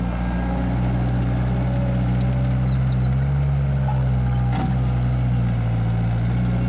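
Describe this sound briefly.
2004 CAT 247 compact track skid steer's diesel engine running steadily at working speed while the machine tracks and works its bucket in a soil pile, with a wavering whine above the engine note and scattered light clicks.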